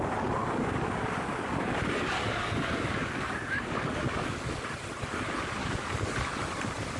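Ocean surf breaking and washing up a sandy beach, a steady rushing, with wind buffeting the microphone.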